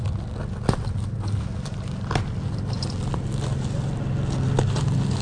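Woven plastic sack being cut open with a cutter and pulled apart: crackling and scraping of the plastic, with a few sharp clicks, over a steady low hum.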